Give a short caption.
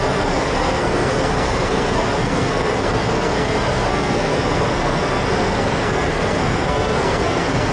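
Transit bus idling at a standstill, heard from inside the passenger cabin: a steady, unchanging hum of engine and air-conditioning blower.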